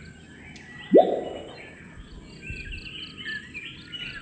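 Small birds chirping and twittering, with one loud, short rising sound about a second in.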